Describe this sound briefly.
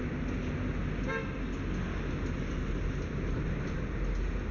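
Diesel-electric locomotive running slowly into the station: a steady low engine rumble.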